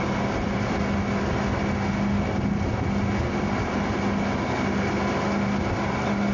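A fishing boat's engine machinery running steadily, heard on board as a constant drone with a low hum and a faint high whine.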